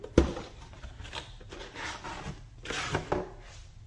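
Cardboard box being opened by hand: a sharp knock about half a second in, then several short scraping and rustling noises of cardboard flaps and the plastic-bagged contents.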